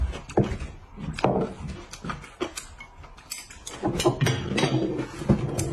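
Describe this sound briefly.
Chopsticks clicking and scraping against porcelain plates and bowls, with the clatter of a heavy plate of food being set down on a wooden table.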